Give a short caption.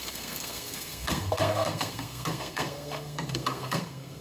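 Chopped tomatoes and onions sizzling in a non-stick frying pan while a metal spoon stirs them.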